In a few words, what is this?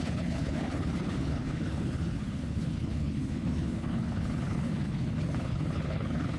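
vehicle engines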